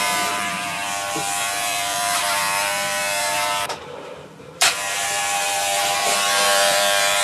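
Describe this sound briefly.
Corded WAHL Pet-Pro electric pet clipper running with a steady buzz as it shaves a small dog's long coat.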